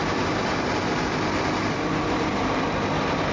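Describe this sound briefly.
Combine harvester running loud and steady, a rushing machine noise over the engine.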